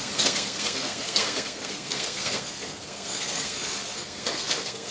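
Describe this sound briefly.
Eating sounds at a table: a soft crackling rustle with many small clicks as seafood is picked at in a bowl and chewed.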